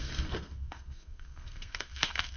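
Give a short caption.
Paper and cardboard packaging being handled and unpacked.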